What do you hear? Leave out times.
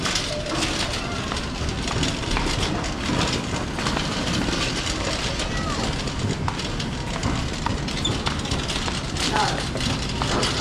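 Shopping cart rolling along a tiled supermarket floor, its wheels and wire basket rattling steadily, over a murmur of voices in the store.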